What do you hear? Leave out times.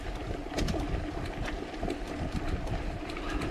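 Mountain bike being ridden: wind rushing over the camera microphone and a steady rolling noise from the bike, with scattered small rattles and clicks.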